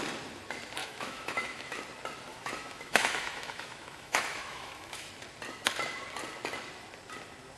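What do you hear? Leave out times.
Badminton doubles rally: rackets hitting the shuttlecock in sharp smacks.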